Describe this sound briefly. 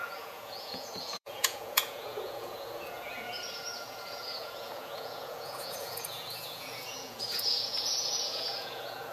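Birds chirping against a steady background hum.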